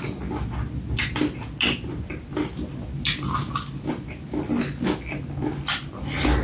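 Close-miked chewing and wet mouth smacks of a person eating beef curry and rice, as a run of irregular clicks and smacks with one sharper click about one and a half seconds in.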